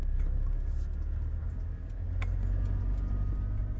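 Car interior rumble from the engine and tyres while driving slowly, steady and low, with a single sharp click about two and a half seconds in.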